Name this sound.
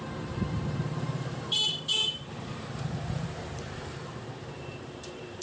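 vehicle horn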